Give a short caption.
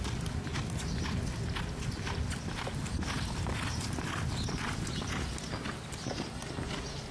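Hoofbeats of a ridden reining horse, a steady run of clip-clop strikes.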